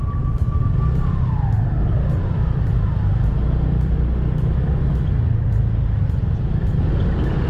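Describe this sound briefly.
A siren wailing up and down in pitch: a few quick rises and falls.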